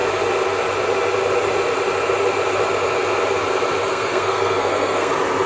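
Russell Hobbs electric kettle heating water with its switch on, a steady rushing noise.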